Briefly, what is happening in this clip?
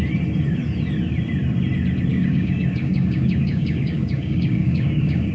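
Several birds calling and singing at dawn in rapid runs of short, high, falling notes over a steady low rumbling background.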